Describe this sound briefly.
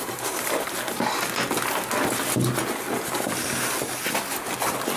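Rustling and scraping of a fabric tactical sling bag being handled as a pair of glasses is pushed into one of its pockets.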